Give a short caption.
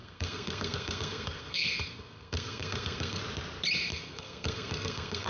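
Heelys' heel wheels rolling over a hard, smooth shop floor: a steady rolling rumble with a hum and irregular clicks and rattles, and two brief high squeaks.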